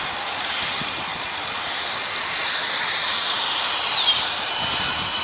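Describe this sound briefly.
Electric ducted fans of an XFly J-65 model jet whining thinly in the distance.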